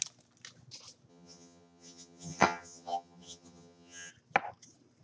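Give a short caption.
Wrapper of a football trading-card pack crinkling and tearing as it is ripped open by hand, in a long run of crackly rustles.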